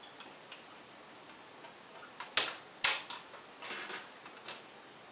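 Plastic display bezel of a Toshiba C650 laptop being pressed onto the screen lid, its clips snapping into place. Two sharp clicks about half a second apart come a little past the middle, followed by a few softer clicks.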